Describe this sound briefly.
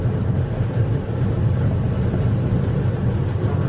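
Amtrak passenger train rolling along, heard from its rear car: a steady low rumble of wheels on the rails.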